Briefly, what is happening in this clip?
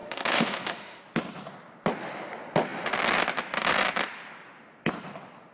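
Fireworks going off in quick succession.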